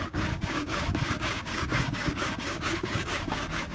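Body file rasping back and forth across the cast iron flange of a Jaguar XJ6 exhaust manifold in quick, even strokes, about six a second. It is filing the pitted, rusty mating face flat and clean so the manifold will seal without leaking.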